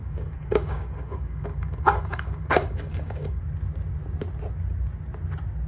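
Cardboard jewellery boxes and paper being handled: a few sharp taps and rustles, the loudest about half a second in and around two to two and a half seconds in, with lighter ticks later, over a steady low hum.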